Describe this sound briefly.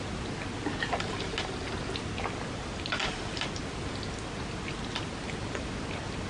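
Chopsticks clicking and tapping irregularly against a metal sheet pan as noodles are gathered and lifted.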